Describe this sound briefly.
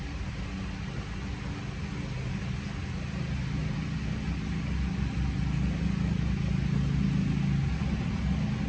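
Steady low rumble of a running vehicle.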